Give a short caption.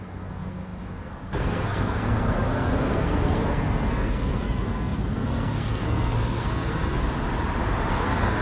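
Outdoor street noise with motor traffic, in several cut-together stretches.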